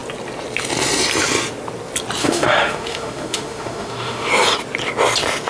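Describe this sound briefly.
Close-miked eating: mouths chewing and biting into spicy tteokbokki rice cakes and crisp fried seaweed rolls, with many small clicks and taps of spoon and chopsticks on plates and containers.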